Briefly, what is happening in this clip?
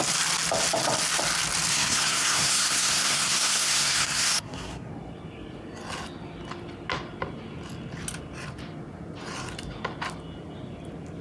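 Gloved hand washing raw chicken wings in a glass bowl of floured water.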